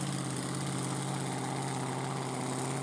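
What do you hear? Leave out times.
Stone Crusher monster truck's supercharged V8 running at low revs as the truck drives slowly.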